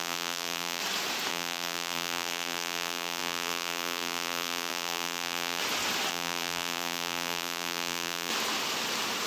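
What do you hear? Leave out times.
Water pouring steadily through a rainwater filter's PVC pipework and splashing down a clear outlet tube, an even rushing that does not let up.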